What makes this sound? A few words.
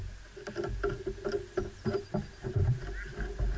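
footsteps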